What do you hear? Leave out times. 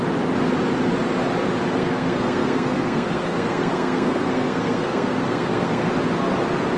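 Subway train standing at an underground platform: a steady hum and hiss from the stopped train's on-board equipment over the din of the station.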